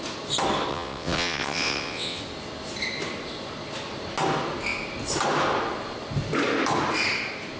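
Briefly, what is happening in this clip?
Squash ball struck back and forth in a long rally.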